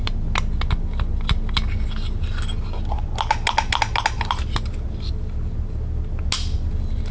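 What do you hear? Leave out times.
Airstream KT door lock mechanism being worked by hand: scattered metal clicks and clacks from the latch bolt, lever and spring, with the keys in the lock jingling.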